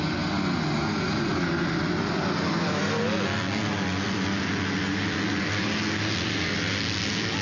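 A pack of motocross motorcycles revving and pulling away from the start line, many engines running together, with pitch rising as they accelerate. The sound drops out for a split second just after the start.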